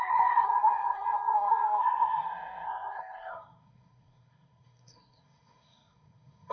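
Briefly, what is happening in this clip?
Coyote lone howl made on a hand-held predator howler call: three long howls, each sweeping quickly up to a high held note that sags slightly before breaking off. The first howl is the longest.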